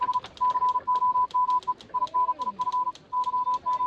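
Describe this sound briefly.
Morse code: a steady beeping tone keyed on and off in short and long beeps, with rapid clicking alongside. It is the coded telegraph call for the job applicants to come through for their interview.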